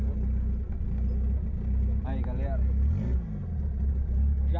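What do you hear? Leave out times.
VW Gol's engine heard from inside the cabin as the car pulls away and is driven, its revs rising and falling several times.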